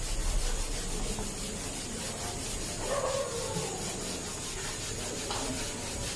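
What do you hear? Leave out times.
Marker writing being rubbed off a whiteboard with a duster, a soft steady rubbing across the board's surface.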